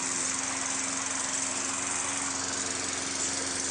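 Petrol walk-behind lawn mower engine running steadily at an even pitch, close by.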